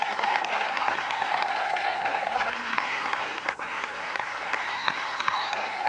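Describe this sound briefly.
Studio audience applauding steadily, with a few long whooping cheers rising over the clapping.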